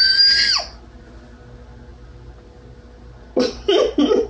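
A woman's high-pitched squeal of emotion, about a second and a half long, rising, held, then falling off. A few short, low vocal sounds follow near the end.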